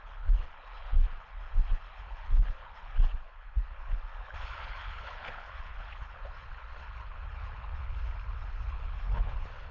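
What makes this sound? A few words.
footsteps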